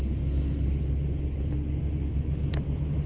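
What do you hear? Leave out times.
Low, steady rumble of a convoy of trucks and military vehicles driving along a road, with a few faint clicks.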